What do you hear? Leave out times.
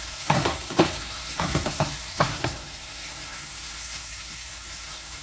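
Yogurt and tomato-spice masala sizzling in butter in a nonstick frying pan over low gas, a silicone spatula scraping and stirring through it in short strokes.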